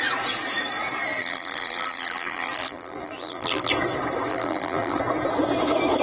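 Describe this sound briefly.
Songbirds singing: scattered chirps.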